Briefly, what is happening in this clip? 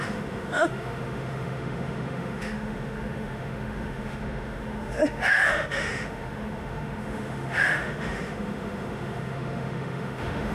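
A teenage girl gasping and whimpering in fear: short ragged breaths at irregular intervals, a few with a wavering cry in them.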